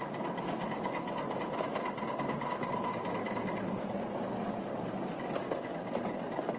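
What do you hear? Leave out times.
5-inch gauge live-steam Krauss miniature locomotive running along its track, heard from the driver's seat as a fast, even clatter of wheels and running gear.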